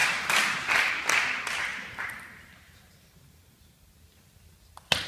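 Crowd clapping in unison, about two to three claps a second, dying away in the first half. After a quiet moment, sharp clicks of a table tennis ball being hit and bouncing on the table come near the end.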